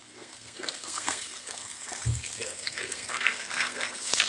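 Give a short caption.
Pumpkin slices sizzling and crackling as they fry in mustard oil.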